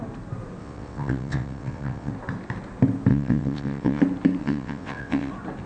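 Clear plastic toy bag being handled and opened, with scattered sharp crinkles and taps, over low voices.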